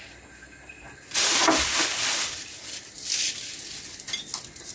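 Kitchen handling sounds while cooking: a burst of rustling with a clink about one and a half seconds in, then a few lighter rustles and taps.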